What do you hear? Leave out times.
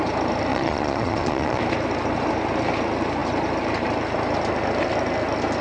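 Ford 3600 tractor engine running steadily, driving a tube-well pump through a PTO drive shaft and pulley.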